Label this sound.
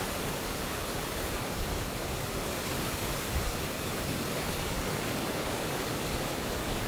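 ocean waves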